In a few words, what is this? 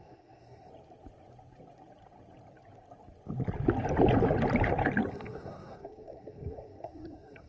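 scuba bubbles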